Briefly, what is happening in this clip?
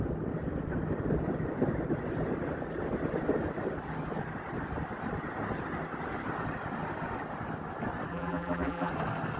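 Wind buffeting the phone's microphone and water rushing and splashing as an inflatable banana boat is towed at speed, with the steady hum of the tow boat's engine underneath.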